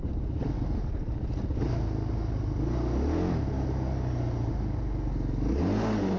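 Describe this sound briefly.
Engine of the vehicle carrying the camera, running loud and close, its revs rising and falling as it drives over snow and along a snowy road.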